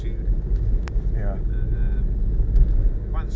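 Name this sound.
car interior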